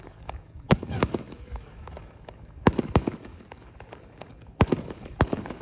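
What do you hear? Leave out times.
Fireworks going off: a dozen or so sharp bangs and cracks at irregular intervals, some close together, over a low rumble.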